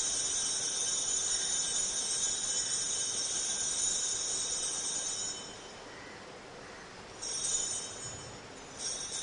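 Altar bells rung at the elevation of the host: a dense, continuous high metallic ringing that stops about five seconds in, followed by two short rings near the end.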